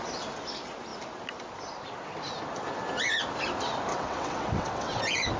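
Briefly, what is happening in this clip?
Birds calling.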